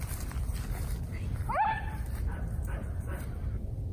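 A dog gives a single short, high bark about two seconds in, followed by a few faint whines.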